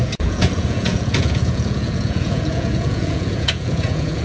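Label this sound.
road noise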